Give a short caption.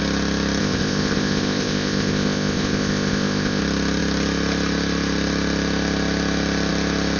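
Small gasoline engine of a hydraulic log splitter running steadily. Its tone shifts briefly a few times as the splitter's ram is worked through logs.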